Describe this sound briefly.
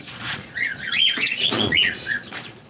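Lovebirds chirping with many short, high calls, often overlapping, mixed with wing flutters as birds move about the aviary.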